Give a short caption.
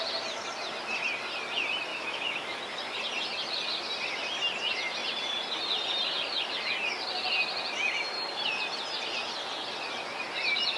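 Many small birds chirping and trilling at once, a dense, unbroken tangle of quick, high calls.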